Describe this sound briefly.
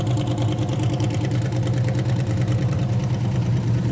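Twin-turbocharged 427 LS-based V8 in a Buick Skylark idling steadily.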